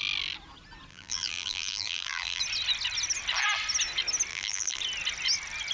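Small birds chirping over and over in quick, high, twittering notes. Twice a louder, harsher bird call cuts in, falling in pitch; the second a half, about three and a half seconds in, is the loudest.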